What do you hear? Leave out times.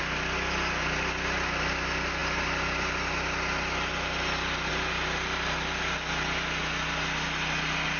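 KD 400 mini rice huller running steadily as it mills dried paddy into rice: a constant motor hum under a steady rushing hiss of grain passing through the machine and pouring from its outlet chute.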